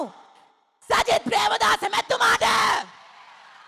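Speech only: a woman speaking loudly into a microphone. A short gap about a second in, then about two seconds of shouted speech that stops suddenly, leaving a faint hiss.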